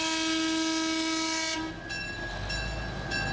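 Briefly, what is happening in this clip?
Small diesel switcher locomotive approaching and passing with a train of open passenger cars.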